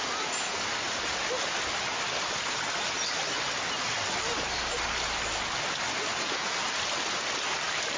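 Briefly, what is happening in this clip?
Steady watery hiss like a running stream, with faint scattered ticks and a few short chirps over it.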